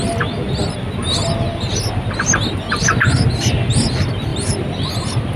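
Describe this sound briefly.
Bulbul nestlings begging at the nest.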